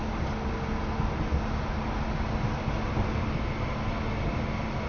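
Duewag/Kiepe B80D Stadtbahn light-rail car running at a steady pace: a continuous low rumble with a steady hum over it.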